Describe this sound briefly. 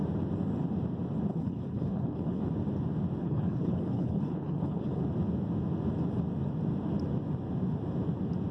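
Steady drone of an Airbus A319's jet engines and rushing air, heard inside the passenger cabin during the climb after takeoff.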